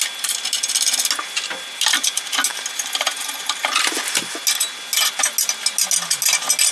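Light metallic clicks and ticks, some in quick runs, from a hand tool working the bolts that fix a bandsaw table to its tilting trunnion while they are tightened.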